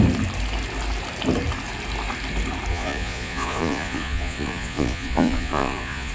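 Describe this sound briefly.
Sardine stew simmering and sizzling in an aluminium pot on a gas flame, with a wooden spoon giving irregular knocks and scrapes against the pot as it is stirred.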